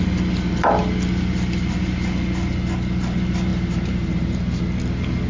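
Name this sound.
hand tools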